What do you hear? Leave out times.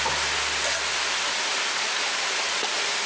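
Steady hiss with a handful of short, sharp clicks or crackles.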